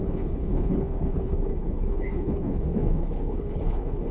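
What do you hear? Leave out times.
Running noise of an electric limited express train heard from inside the carriage: a steady rumble of wheels on the rails with scattered rail-joint clicks, and a whine that slowly rises in pitch.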